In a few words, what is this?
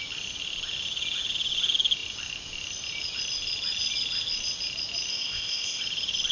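crickets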